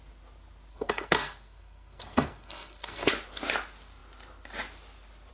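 A copper model locomotive boiler being tipped onto its side and handled on a workbench: a cluster of metal knocks and scrapes against the bench between about a half and four and a half seconds in.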